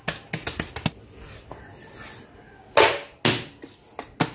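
Hands pressing and patting proofed bread dough on a silicone mat to knock the air bubbles out: a quick run of soft pats in the first second, then a few louder single slaps from about three seconds in.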